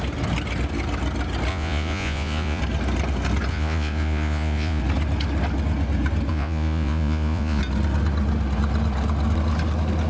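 1979 Chrysler New Yorker's V8 idling steadily, with the owners believing it has no exhaust system; the low drone steadies and grows a little stronger about three seconds in.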